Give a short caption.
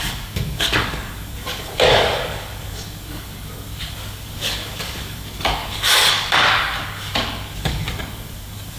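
A climber's hands and climbing shoes hitting and slapping the holds of an overhanging bouldering wall: irregular sharp knocks and thuds.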